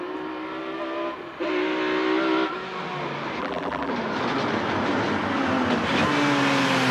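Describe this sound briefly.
Competition cars at full throttle, engines revving up and down through gear changes and corners.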